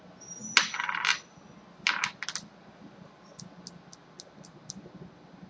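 Metal manicure tools clinking and clattering as they are handled and set down: a loud clatter with a brief high ring about a second in, a few more sharp clicks about two seconds in, then faint light ticks.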